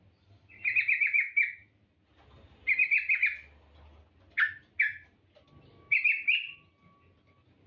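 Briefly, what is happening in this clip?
Yellow-vented bulbul (trucukan) singing.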